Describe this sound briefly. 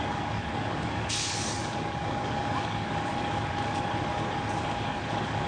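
Freightliner truck's diesel engine idling steadily with a constant high whine over its low hum.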